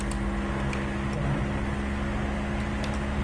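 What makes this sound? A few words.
hum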